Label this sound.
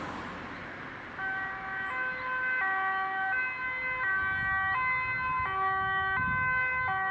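ambulance siren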